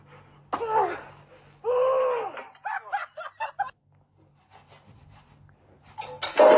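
A person's voice in short, bending exclamations, with the loudest and longest one near the end.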